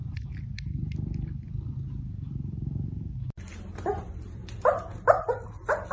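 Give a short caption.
A cat purring in a steady, pulsing low rumble.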